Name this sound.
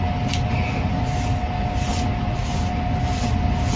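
hair rustling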